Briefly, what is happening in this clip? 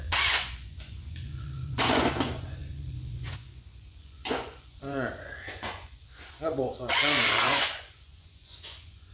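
Air impact wrench run in repeated short bursts.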